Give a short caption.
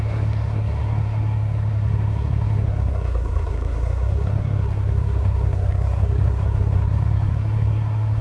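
Deutz-Fahr 55 hp tractor's diesel engine running steadily under load, driving a rotary tiller that churns through weeds and soil.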